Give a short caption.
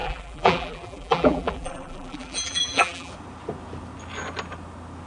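Sharp metallic clinks and knocks of a bolt, washer and tools being handled as the bolt is fed up through a truck's upper control arm.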